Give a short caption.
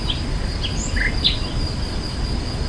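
Several small birds singing.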